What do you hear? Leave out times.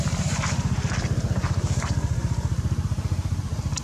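An engine running steadily with a low, evenly pulsing rumble, with scattered short rustles and crackles over it.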